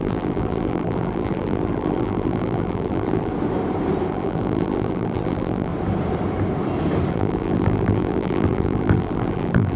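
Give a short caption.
New York City Subway 7 express train running at speed, heard from inside the car: a steady rumble of wheels on rail.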